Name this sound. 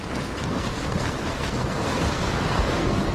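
ocean surf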